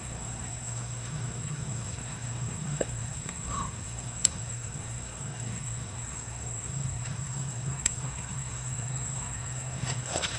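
Outdoor forest ambience: a steady low hum and a thin, continuous high-pitched whine, with a few faint clicks and one brief faint chirp about three and a half seconds in.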